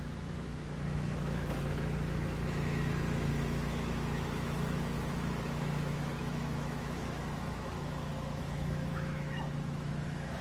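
Steady low mechanical hum over a background hiss, with no distinct sound from the swan.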